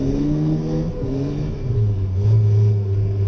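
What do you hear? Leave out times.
Chevy S10 pickup's engine heard from inside the cab, revving up and down over and over as the truck is slid around on snow.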